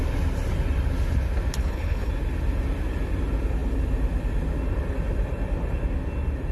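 Car driving, heard from inside the cabin: a steady low road and engine rumble that eases slightly, with a single sharp click about one and a half seconds in.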